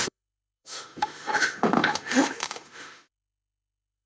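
A cloth wiped and scrubbed across a hardened steel block, brushing away the fragments of a shattered steel bearing ball, with scraping and several sharp clinks. A short burst at the start, then a stretch of rubbing and clinks that stops a little after three seconds in.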